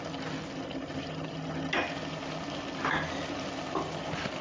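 Chicken masala sizzling in a pot over a steady low hum, with a ladle knocking against the pot three times about a second apart in the second half.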